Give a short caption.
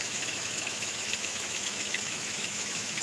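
Steady thunderstorm rain falling, a constant hiss with scattered drops ticking close by.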